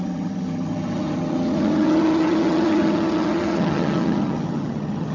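A steamboat's steam whistle blowing one long blast of two or more pitches sounding together, sliding up into pitch as it starts and stopping just before the end.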